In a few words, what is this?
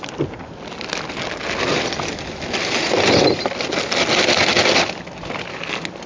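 handling noise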